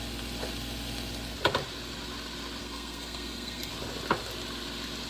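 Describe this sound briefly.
Chopped onions frying in a stainless steel skillet with a steady sizzle.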